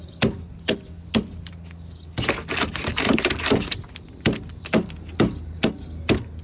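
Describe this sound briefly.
A rubber mallet striking the thin slats of wood left between saw kerfs in a timber rafter, knocking them out to clear a notch.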